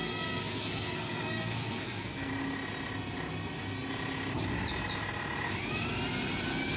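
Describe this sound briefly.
Rear-loading bin lorry's diesel engine running with its hydraulic bin lift whining, rising and falling in pitch as it lifts and tips two wheelie bins.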